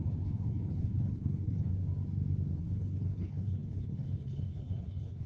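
A steady low rumble with no clear pitch. A faint high thin tone comes in for a couple of seconds near the end.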